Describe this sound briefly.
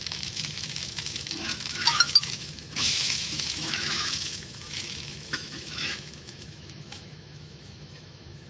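Rava dosa sizzling in oil on a hot pan, with a few light clicks from a metal spatula.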